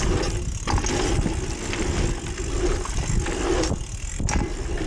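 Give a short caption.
Mountain bike ridden fast down a dirt jump trail, heard from a GoPro on the rider: tyres rumbling over packed dirt, wind buffeting the microphone, and repeated knocks and thuds as the bike hits bumps and lands jumps.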